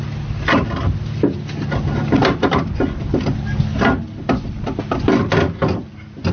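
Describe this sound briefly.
A replacement alternator knocking and scraping against engine parts as it is worked up into the engine bay by hand: a run of irregular clunks and rubs over a steady low hum.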